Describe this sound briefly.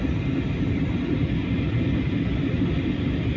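Steady cabin noise inside a jet airliner in flight: the even drone of the engines and the rush of air past the fuselage, heard from a window seat.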